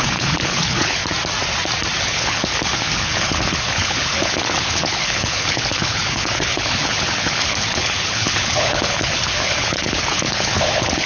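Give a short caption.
Steady rain falling, an even hiss with frequent sharp, irregular drop impacts.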